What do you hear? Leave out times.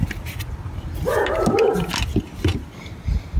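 Clicks and knocks of a hand pop-rivet gun being handled and fitted over a pop rivet on a metal relay mount.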